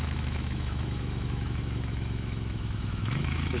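Moto Guzzi V7's air-cooled V-twin running steadily under way, its pitch rising briefly a little past three seconds in.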